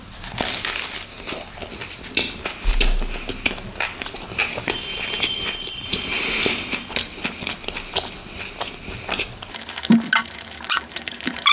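A person biting into and chewing a paneer tikka sandwich close to the microphone: soft crunches and wet mouth clicks, with a few sharper clicks near the end.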